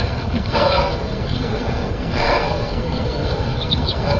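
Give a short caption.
Bicycle ride on a paved path: a steady low rumble of wind and tyre noise.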